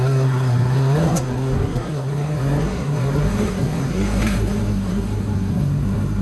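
Side-by-side UTV engine running under load while fording a river. Its pitch dips and recovers between about two and four seconds in, then holds steady, over the wash of water around the vehicle.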